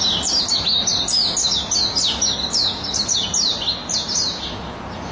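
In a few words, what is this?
bird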